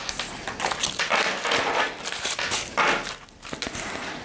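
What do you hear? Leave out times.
Tarot cards being handled and shuffled on a tabletop: an irregular run of short papery rustles.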